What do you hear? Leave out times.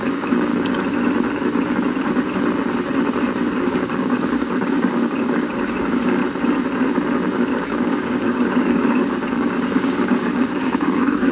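Steady low mechanical hum, like an engine or motor running at idle, with no change in pitch.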